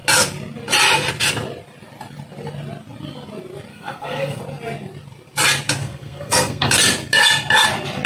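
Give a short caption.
A spoon scraping and clinking against a plate as fried noodles are tossed and mixed.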